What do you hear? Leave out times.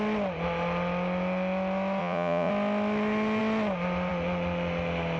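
Formula 4 race car engine at speed, heard on board.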